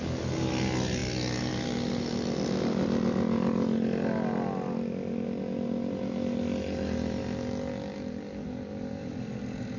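Several motorcycles ride past one after another, their small engines growing louder to a peak about three and a half seconds in. Their pitch drops as each goes by, and the sound then fades to a steadier, lower engine noise.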